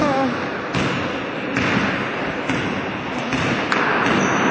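Basketball bouncing on a wooden gym floor: a handful of separate thuds, roughly a second apart, over steady hall noise.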